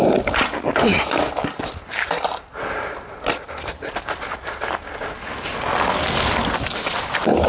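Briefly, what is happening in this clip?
Skateboard on asphalt: wheels rolling and the board knocking against the ground many times as tricks are tried.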